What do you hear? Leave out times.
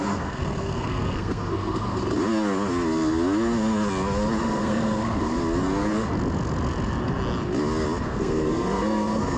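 1986 Honda CR500's two-stroke single-cylinder engine being ridden hard in a motocross race. It revs up and drops back over and over, its pitch rising and falling with each burst of throttle and gear change.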